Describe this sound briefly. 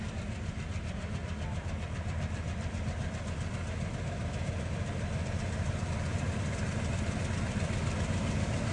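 Twin ALCO WDM-3D diesel locomotives chugging hard under power as an express train approaches, the deep engine beat growing steadily louder along with wheel and rail noise.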